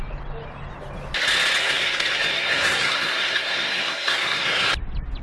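DeWalt jigsaw cutting thin sheet metal: a loud, steady, high-pitched rasp that starts about a second in and stops suddenly near the end.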